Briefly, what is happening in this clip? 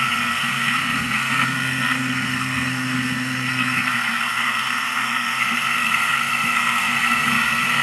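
Steady drone of an RC model airplane's motor and nose propeller heard from on board, with air rushing past. The pitch shifts slightly and a lower hum comes and goes a few times.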